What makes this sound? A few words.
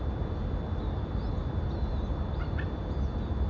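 outdoor ambience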